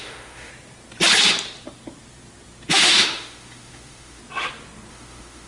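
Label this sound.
dog sneeze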